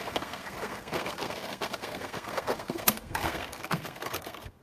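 Plastic tarp rustling and crinkling as it is spread over the back of the vehicle, with a sharp tap about three seconds in. The rustling dies away near the end.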